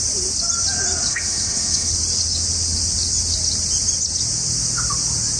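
A steady high-pitched insect drone with a few short bird chirps scattered over it, a rising chirp about a second in and a couple more near the end.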